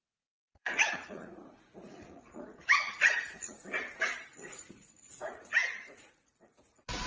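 Dogs barking: about half a dozen short, sharp barks and yips spread over several seconds.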